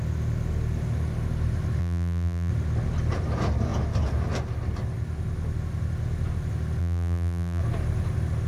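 Heavy diesel engines of a Komatsu hydraulic excavator and an articulated dump truck running steadily. A short spell of knocks and clatter comes about three and a half seconds in, as the excavator bucket digs into the rock pile.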